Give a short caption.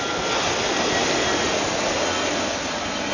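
Waves breaking and washing onto a sandy beach in a steady rush.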